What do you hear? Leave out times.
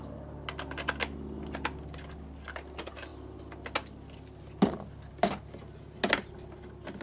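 Irregular clicks and knocks of hard plastic parts: a string trimmer's auxiliary handle being handled, fitted over the metal shaft and shifted to line up for its screw.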